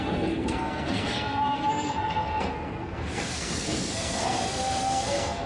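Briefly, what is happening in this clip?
Passenger train moving slowly through a railway station, with wheels squealing in steady high tones and the sharp clicks of wheels crossing rail joints.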